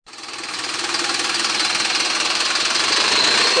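Diesel engine of an Optare single-deck minibus running as the bus pulls away, with a thin, steady, high-pitched whine over the engine note.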